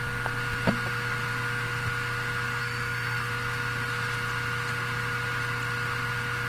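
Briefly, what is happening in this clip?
Toshiba X300 Performance HDWR460 6TB 7200 rpm hard drive.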